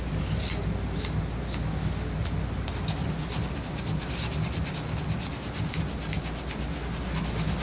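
Grooming shears snipping the hair on a Yorkshire Terrier's face, a series of short, crisp snips about two a second.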